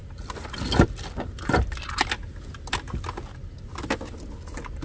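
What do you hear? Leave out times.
Plastic plugs and RCA connectors of a car-stereo wiring harness clicking and rattling against each other as they are handled and sorted. The clatters are irregular.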